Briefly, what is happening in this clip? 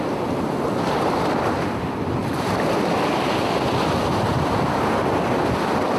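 Ocean surf washing steadily.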